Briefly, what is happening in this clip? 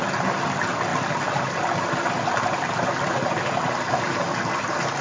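River water flowing, a steady rushing murmur.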